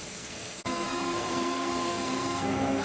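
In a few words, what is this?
drill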